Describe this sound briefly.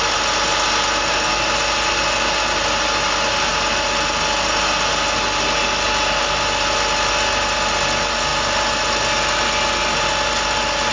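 Vehicle engine idling steadily, with a steady whine over it.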